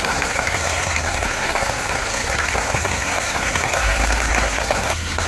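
Chicken giblets, intestines and feet with stink beans sizzling in a wok: a steady light crackle that thins out near the end, with one sharp click.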